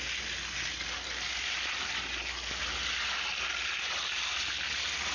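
Water poured from a bucket into the drum of a top-loading washing machine, splashing steadily onto the clothes as the tub is filled by hand. The pour grows a little louder after the middle and stops just before the end.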